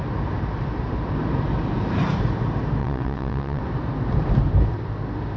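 Steady low rumble of a car's engine and tyres on the road, heard from inside the moving car's cabin, with a few brief knocks.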